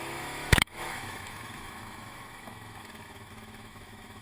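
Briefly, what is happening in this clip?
Quad bike (ATV) engines running at low speed, rising briefly a couple of times as the riders move off.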